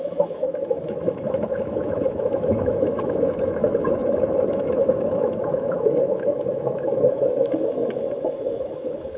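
Loud, steady, dense droning noise, strongest in the low-middle range, fading in at the start and holding level throughout.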